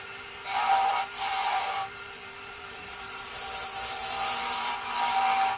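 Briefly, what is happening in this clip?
Wood lathe spinning a segmented hardwood vase while a hand-held turning tool cuts into the wood at its base, a loud scraping cut that comes in several stretches over a steady motor hum.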